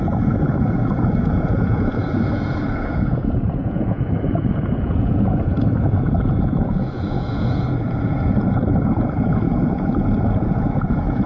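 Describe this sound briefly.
Scuba diver breathing through a regulator underwater.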